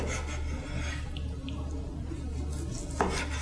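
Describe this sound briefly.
Chef's knife slicing through boiled pork belly on a wooden cutting board: rasping strokes of the blade through the meat.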